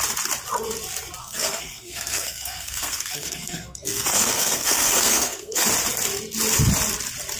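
Clear plastic bag of rice crinkling in repeated short bursts as it is handled and smoothed flat across the jaw of a heat sealer.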